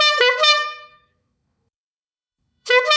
Sound effects > Objects / House appliances
Honking a bulb horn various times. It was on a bicycle but also sounds like a horn a clown might use.